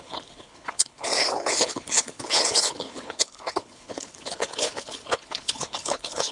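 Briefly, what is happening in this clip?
Crunching and chewing of crispy fried chicken batter, close-miked, with wet mouth sounds.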